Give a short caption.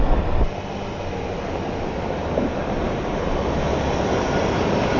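Four-wheel-drive vehicle driving on a gravel track.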